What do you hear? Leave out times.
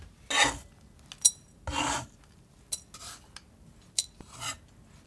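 Plastic packaging crinkling.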